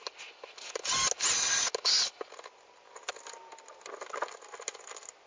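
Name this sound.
cordless drill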